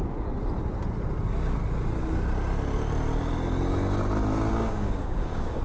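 Motorcycle riding, with wind and road noise rushing on the microphone. From about two seconds in, an engine note rises steadily for a few seconds as it accelerates, then fades.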